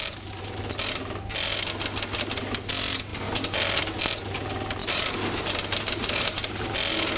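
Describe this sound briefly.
Strowger step-by-step telephone exchange selectors clicking and clattering as they step through their contact banks, in irregular bursts of rapid ticking.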